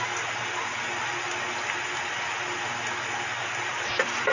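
Beaten egg batter sizzling in hot oil in a frying pan, a steady even hiss, with two short knocks near the end.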